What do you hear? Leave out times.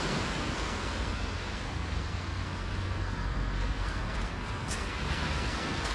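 Wind buffeting the microphone over small waves washing onto a sandy beach: a steady rushing noise with a heavy low rumble, which changes abruptly in strength a few times.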